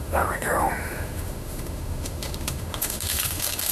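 Plastic trading-card pack wrapper crinkling and crackling as it is gripped and begins to tear open, a quick run of crackles near the end after a quiet stretch.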